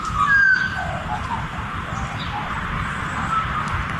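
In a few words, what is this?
birds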